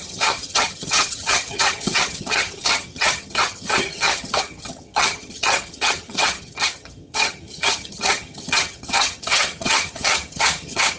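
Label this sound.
spice grinder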